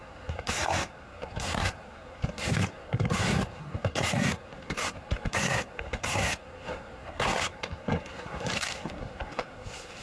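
Screwdriver working the screws of a laptop's plastic base, with the case handled and shifted on a table: a string of short, irregular scrapes, clicks and knocks.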